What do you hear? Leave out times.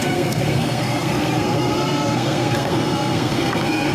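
Steady rush of air past the canopy of a Schleicher ASW-15b sailplane in gliding flight.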